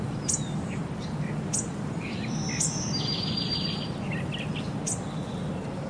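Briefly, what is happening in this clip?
Songbird singing.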